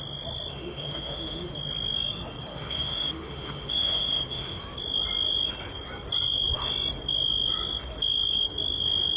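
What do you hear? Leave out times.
Cricket chirping.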